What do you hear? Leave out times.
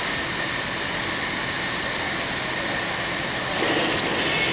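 350-ton double-head horizontal hydraulic wheelset press running: a steady machine drone with a constant high whine.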